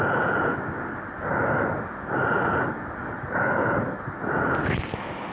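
Wooden spatula stirring lamb tripe and black-eyed beans in a frying pan, scraping in strokes about once a second, with one sharp knock near the end.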